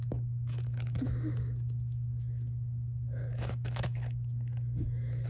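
A sticker pack's packaging being handled and opened by hand: scattered crinkling and tearing with a few sharp clicks, over a steady low hum.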